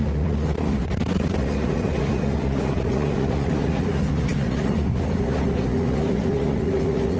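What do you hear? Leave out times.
Mercedes-Benz Ayco Zafiro city bus's diesel engine running steadily at low revs with a deep, even drone.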